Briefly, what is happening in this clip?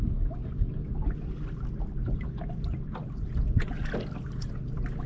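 Fishing boat moving slowly on choppy water: a steady low hum from its electric trolling motor, with small waves slapping the hull in irregular knocks.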